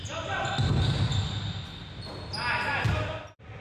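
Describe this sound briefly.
Basketball bouncing on a hardwood gym floor during play, with players' shouts echoing in a large indoor hall.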